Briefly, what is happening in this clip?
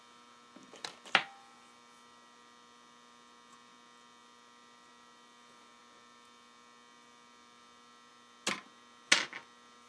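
Steady electrical hum, with a few sharp clicks and knocks of wires and parts being handled on the motor's wooden base.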